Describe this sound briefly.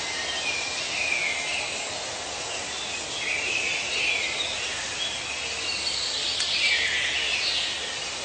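Birds singing and calling.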